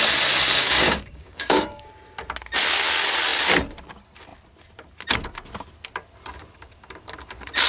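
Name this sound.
power tool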